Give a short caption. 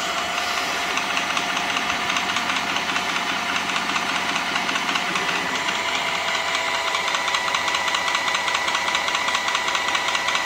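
An iRobot Roomba robot vacuum running on carpet gives a steady motor whine.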